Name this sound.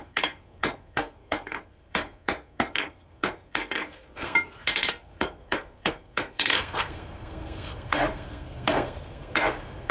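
hammer and anvil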